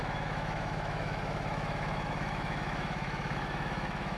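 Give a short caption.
John Deere 170 lawn tractor's small petrol engine running steadily at idle while the tractor stands still.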